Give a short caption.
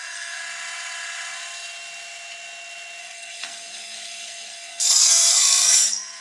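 Sawmill bandsaw blade sharpener running: its grinding-wheel motor hums steadily while the blade is advanced tooth by tooth.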